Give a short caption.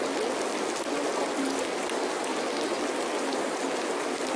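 Rain field recordings.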